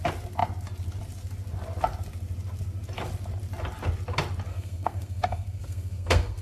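Onion chunks being dry-roasted and turned with a spatula in a nonstick frying pan: a light sizzle with irregular scrapes and taps of the spatula against the pan over a low steady hum. The loudest knock comes near the end.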